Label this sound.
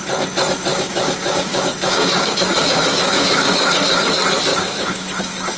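lathe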